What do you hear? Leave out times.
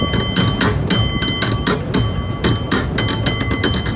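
Cable car bell rung by pulling its rope.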